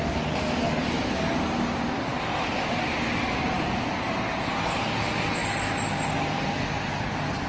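Steady road traffic noise: cars passing on a city street.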